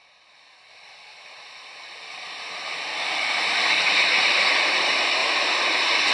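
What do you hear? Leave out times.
Low-floor articulated tram passing close by on ballasted track.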